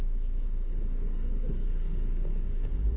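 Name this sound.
car interior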